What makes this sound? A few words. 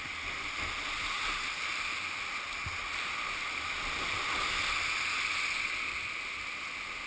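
rapids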